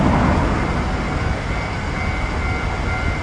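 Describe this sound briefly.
Distant diesel freight locomotive running as it approaches slowly along the track.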